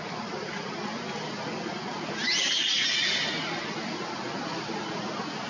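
A macaque gives a single shrill, wavering squeal lasting about a second, a little before the middle, over a steady background hiss.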